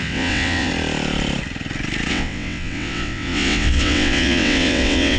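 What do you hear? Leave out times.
Motocross dirt bike engine heard from the rider's position. It runs at low revs for the first part.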